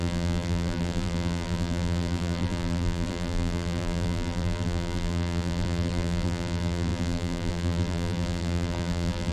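Steady in-flight cabin noise in the cockpit of a Gulfstream G650 business jet, airflow and engine noise heaviest in the low end, with a couple of faint steady tones above it.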